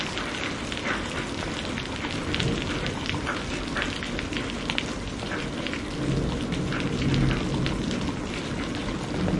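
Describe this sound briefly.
Steady rain falling, with many individual drops ticking.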